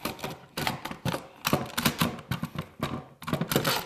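Irregular clicks and knocks of a Bessey Revo parallel jaw clamp being handled, its head slid along the bar and parts of it tapping together.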